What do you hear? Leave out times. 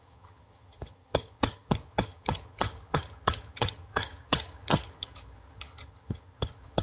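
Small axe chopping into the lower end of an upright wooden pole, sending off wood chips.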